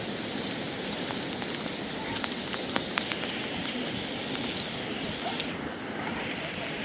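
Steady rain falling, with a few sharp ticks of drops about two to three seconds in and faint bird calls near the end.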